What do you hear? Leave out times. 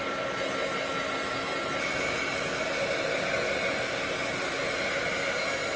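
Handheld craft heat tool blowing steadily to dry wet watercolour paint on paper.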